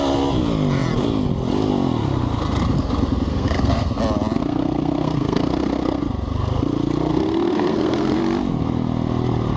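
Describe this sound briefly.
Motocross dirt bike engine heard up close from on the bike, its pitch rising and falling over and over as the rider works the throttle through the gears around the track.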